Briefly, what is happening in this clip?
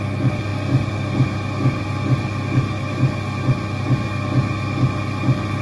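Potter's wheel turning under a clay jar being thrown.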